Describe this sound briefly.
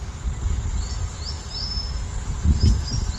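Small birds chirping over and over in the background.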